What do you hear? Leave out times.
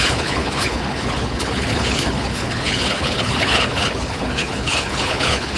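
Hokuriku Juki Kogyo narrow-gauge diesel locomotive on the move: a steady engine drone under frequent clanking and rattling of wheels and running gear on the track.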